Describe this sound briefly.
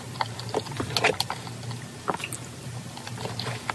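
Scattered light clicks and taps of tableware and packaging being handled around a cake.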